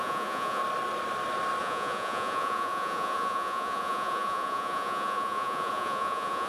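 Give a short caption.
Metal lathe drilling with a 2-inch twist drill at reduced spindle speed, the drill cutting with a steady high-pitched whine over the running machine. The drill is stepping up straight from a 1-inch hole, too big a jump for it to cut well, so an in-between size is called for.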